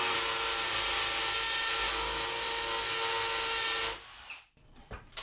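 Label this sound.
drill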